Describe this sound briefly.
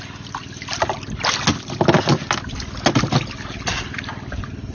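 A small motor running steadily.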